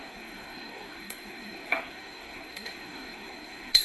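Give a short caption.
A metal spoon clinking and scraping against a small glass bowl as melted ghee is spooned out, about eight separate clinks.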